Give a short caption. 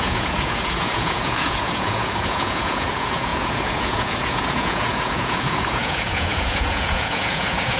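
Water pouring into a metal wok over duck pieces.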